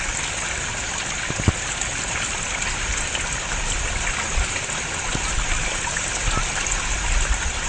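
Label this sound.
running water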